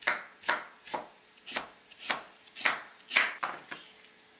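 Kitchen knife slicing Korean radish into thin matchsticks on a wooden cutting board: about ten even knife strokes, roughly two a second, stopping about four seconds in.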